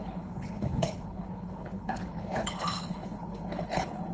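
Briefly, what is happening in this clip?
Chopsticks and a fork clicking and clinking against plates and takeaway containers while eating.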